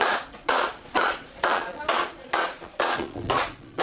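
Hands clapping in a steady rhythm, about two claps a second, each ringing briefly in a small room.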